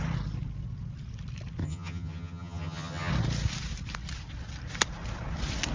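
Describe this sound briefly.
Rustling and scraping in wet weeds and shallow water, over a steady low rumble.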